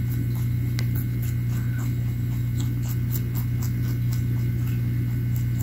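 Pet rabbit chewing a sprig of cilantro: faint, crisp crunching clicks, several a second, over a steady low hum.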